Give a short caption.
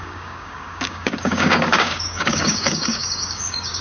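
Onions being pulled from the soil and dropped into a plastic bucket: a few scattered thuds and rustles.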